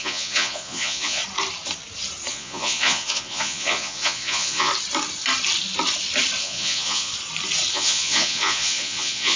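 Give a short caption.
Pigeon meat sizzling in a frying pan as it is stir-fried with wooden chopsticks, which tap and scrape against the pan.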